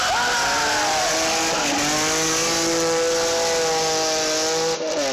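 Race car engine at high revs under hard acceleration, its pitch climbing slowly through a long pull, with a short dip in pitch near the end before it climbs again.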